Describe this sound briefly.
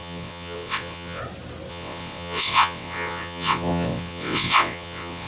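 Keystrokes on a Redragon K580 VATA mechanical keyboard.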